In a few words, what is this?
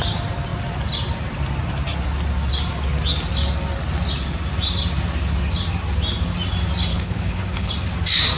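birds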